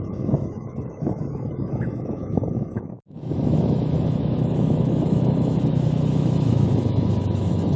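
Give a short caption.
Steady engine and road rumble of a moving road vehicle.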